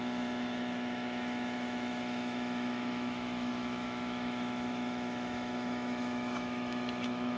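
Toauto 3 kg medium-frequency induction furnace running under power while melting its charge: a steady electrical hum with a strong low tone over the whir of its cooling fans. A couple of faint clicks near the end.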